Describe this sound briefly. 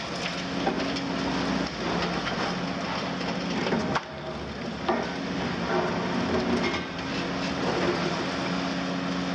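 Cat 352F long-front demolition excavator's C13 diesel engine running steadily under hydraulic load, a hum with a higher tone that comes and goes. Over it, concrete cracks and crunches as rubble breaks away and falls from the building.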